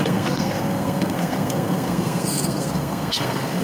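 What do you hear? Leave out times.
Gouldian finches giving a few sparse, faint short calls.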